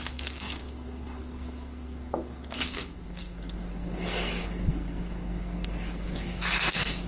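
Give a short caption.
Large knife sawing through the baked crust of a cheese-and-potato filled flatbread resting on parchment paper, with the paper crinkling: a string of short scraping strokes separated by pauses.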